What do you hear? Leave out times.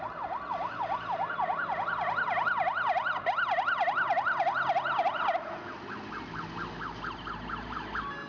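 Fire engine's siren getting steadily louder as the truck approaches.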